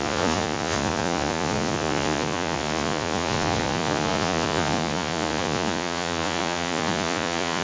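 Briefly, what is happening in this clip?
Ocean surf breaking and washing in over beach rocks, a loud, steady rush of water that swells and eases a little.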